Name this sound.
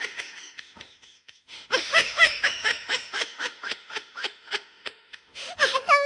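laughter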